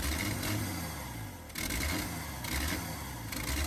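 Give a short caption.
A 1980 Ford 300 inline-six engine catches and runs on carb cleaner sprayed into the carburettor, its revs rising and falling over and over as the spray is fed. It is a long-dormant engine running rough but healthy; a faint ticking is heard, which the owner takes for a small exhaust leak or valve-train noise coming back through the carb.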